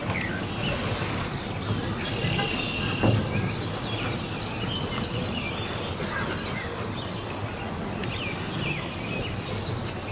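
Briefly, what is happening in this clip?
Open-air ambience.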